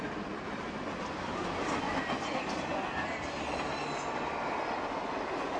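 Canadian Pacific Holiday Train's freight cars passing close by, with a steady, loud noise of steel wheels running over the rails.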